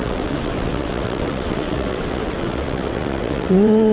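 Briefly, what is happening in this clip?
Steady rushing of the Niyodo River's main current flowing past the wading angler.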